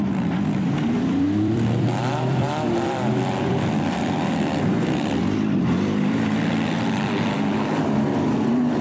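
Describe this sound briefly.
Several minivan engines in a demolition derby heat revving hard, their pitches rising and falling over one another as the vans reverse and ram each other, with the odd sharp bang of a collision.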